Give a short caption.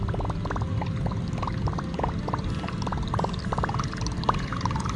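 Water trickling and splashing around a kayak while a topwater lure is retrieved.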